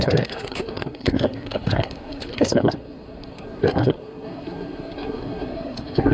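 Metal hive tool prying and levering wooden hive frames apart, a run of sharp cracks and knocks as propolis-glued frames break loose and bump. From about four and a half seconds in, a steady low hum of honey bees.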